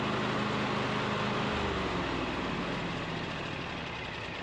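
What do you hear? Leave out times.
John Deere X300 riding mower's V-twin engine starting up, with its speed wavering briefly before settling into a steady run.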